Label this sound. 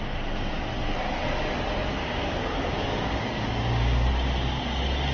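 traffic noise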